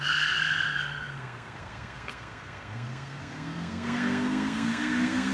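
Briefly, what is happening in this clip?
Honda Civic's B16A2 1.6-litre VTEC four-cylinder being driven hard round a course, its revs climbing and dropping again and again between corners, with short tyre squeals in the turns.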